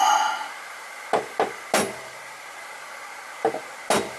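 Small hammer tapping a transfer punch to mark the screw-hole positions on an engine cylinder block: two light taps and a sharper strike, then the same again about two seconds later.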